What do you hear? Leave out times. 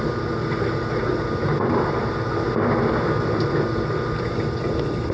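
Distant fireworks going off: five sharp bangs at irregular intervals, two of them in quick succession, each with a short echoing tail, over a steady low background noise.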